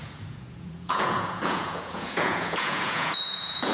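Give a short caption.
Table tennis rallies: the ball clicking back and forth off the rackets and table in quick runs of strikes.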